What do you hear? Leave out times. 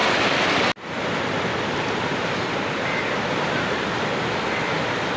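Swollen Chenab river in flood, its fast, turbulent water rushing past the bank in a steady, loud wash of noise.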